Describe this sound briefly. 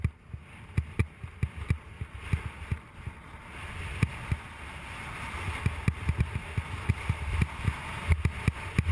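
Snowboard sliding and carving down soft, slushy spring snow.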